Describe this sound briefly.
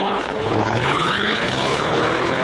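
Several performance cars accelerating hard away one after another, each engine's pitch climbing through the gears and dropping back at every shift.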